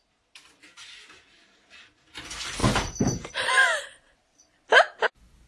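A heavy thump about two and a half seconds in, typical of a cat dropping from the top of a wardrobe onto the floor, followed by two short cries, the second one sharp and rising.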